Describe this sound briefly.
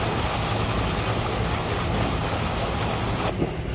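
Steady low mechanical hum under an even hiss, like a motor running continuously.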